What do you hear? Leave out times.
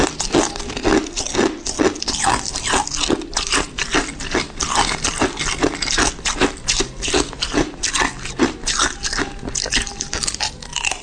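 Chunks of ice being bitten and chewed in the mouth: a dense, continuous run of sharp, rapid crunches.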